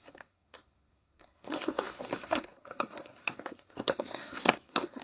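Plastic sweet packet crinkling as it is handled and rummaged through, in irregular crackles that start about one and a half seconds in, after a few faint clicks.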